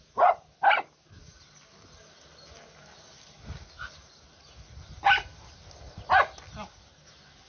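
Small dogs barking: two sharp barks close together about half a second in, then two more about a second apart near the end.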